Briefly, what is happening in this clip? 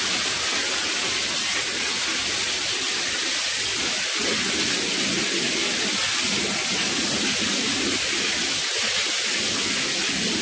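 Steady hiss of a water jet spraying onto a rug.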